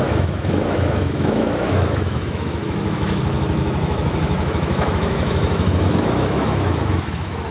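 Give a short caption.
2019 Honda Genio scooter's single-cylinder four-stroke engine running steadily on its first test run after a rebuild with a new piston, connecting rod, crankshaft bearings and valves.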